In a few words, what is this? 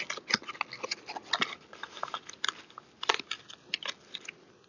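paper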